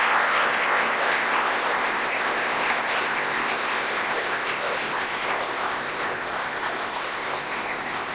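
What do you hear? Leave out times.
Concert audience applauding, a dense and steady ovation.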